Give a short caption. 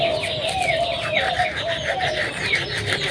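Birds calling: many short, quick falling chirps repeating throughout, over a lower wavering call that comes and goes.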